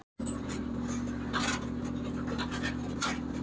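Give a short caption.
Off-road buggy engine running with a steady drone, with scattered sharp knocks and rattles as the buggy bounces along a bumpy dirt track.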